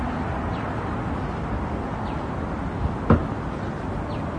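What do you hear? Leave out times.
Outdoor ambience.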